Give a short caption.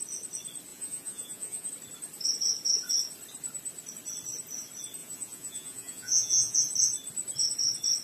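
Crickets chirping.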